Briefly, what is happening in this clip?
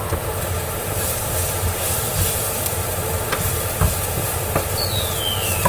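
Minced garlic sizzling as it fries in oil in a nonstick frying pan, while a wooden spatula stirs and scrapes it and now and then knocks sharply against the pan.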